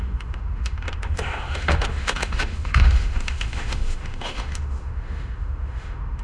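Small clicks and taps of plastic connectors and wiring being handled at a steering wheel hub, with one louder knock about two and a half seconds in as the plastic airbag module is brought up against the wheel. A steady low rumble runs underneath.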